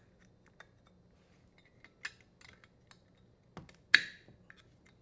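Scattered small clicks and light metallic clinks of hands fitting the power cord strain relief and nut at a dishwasher's electrical terminal box, with one sharper click about four seconds in.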